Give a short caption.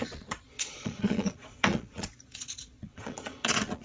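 Small chipboard pieces clicking and tapping as they are picked up off a tabletop one by one and gathered into a hand, a string of irregular light clicks.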